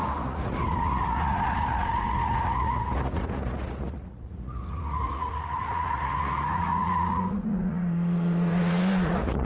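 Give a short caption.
Honda Civic RS Turbo (1.5-litre turbocharged engine) driven hard, with a steady rush of engine and road noise.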